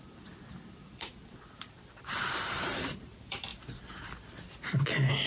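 Sashiko thread being pulled through fabric: a soft rasping hiss about two seconds in, lasting just under a second, with a few faint sharp clicks from handling the needle and fabric.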